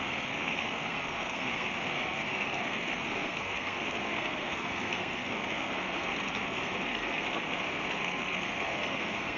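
Steady, unbroken applause from a large standing audience, many hands clapping at once.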